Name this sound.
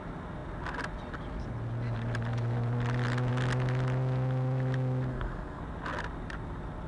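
car engine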